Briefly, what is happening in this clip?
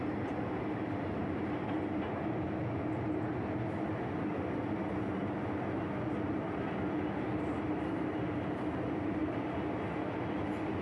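MTR Tsuen Wan line M-Train (Metro-Cammell electric multiple unit) running steadily between stations, heard inside the carriage: an even rumble of wheels and running gear with a constant low hum.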